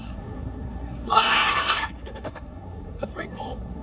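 A person's drawn-out, wavering wordless vocal exclamation about a second in, followed by faint talk, over the steady low drone of a vehicle's engine and road noise inside the cabin.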